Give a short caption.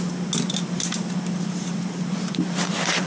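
Scattered light clicks and rattles of a Goped's brake cable and hand tools being handled, over a steady low hum.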